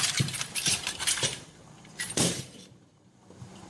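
A hand-held wooden divination chair clattering in a run of rapid knocks against a wooden table, then one loud sharp strike about two and a half seconds in.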